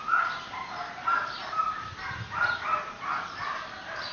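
Belgian Malinois whining in a string of short, high-pitched whimpers, about two a second: the eager whine of a dog held lying in a stay.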